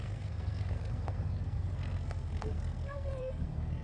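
Light single-engine propeller aerobatic aircraft running, a steady low drone, with a few sharp clicks and short high chirps over it.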